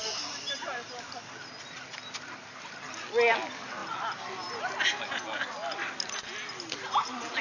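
Weimaraner dogs giving short high whimpers and yips, the loudest a brief rising cry about three seconds in, over people talking quietly in the background.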